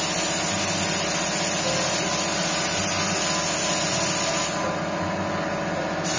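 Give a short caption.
Gravity-feed paint spray gun hissing as it sprays paint onto car bodywork: two short bursts.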